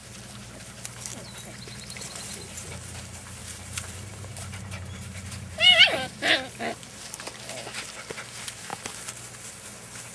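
Dachshund puppy giving two short, high, wavering yelps close together about five and a half seconds in, over a steady low hum.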